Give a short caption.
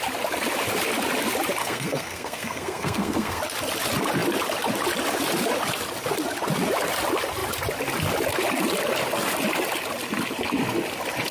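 Water lapping and splashing against rocks, with the crinkling rustle of a plastic bag as bait powder is mixed by hand.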